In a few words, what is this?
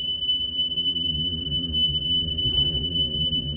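alarm panel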